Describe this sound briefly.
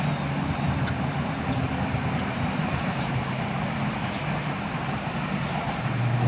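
Steady low engine rumble.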